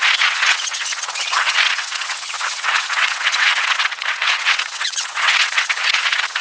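Footsteps crunching and brushing through dry grass and brittle bush litter, an irregular crackle of steps.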